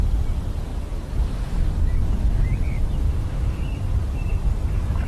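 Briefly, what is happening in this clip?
Outdoor ambience: a steady low rumble with faint, scattered bird chirps.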